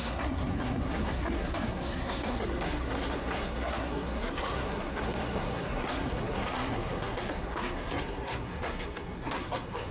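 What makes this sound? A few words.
train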